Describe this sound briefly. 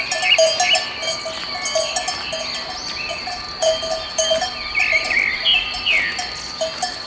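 Cattle bells clanking steadily as a herd of cattle mills about.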